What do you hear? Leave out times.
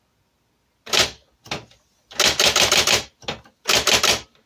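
Electric typewriter being typed on.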